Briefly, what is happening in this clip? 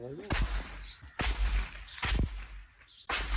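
Firecrackers going off one after another.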